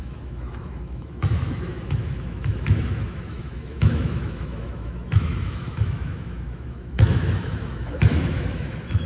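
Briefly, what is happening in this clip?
Basketball bouncing on a hardwood gym floor, dribbled in irregular runs of sharp bounces that ring in the large hall, with a few short high squeaks between them.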